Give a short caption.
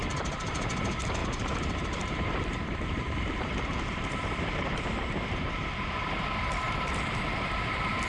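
Wind rushing over a bike-mounted action camera's microphone while a road bike rolls at speed on asphalt: a loud, steady rumble, with a few faint steady tones above it.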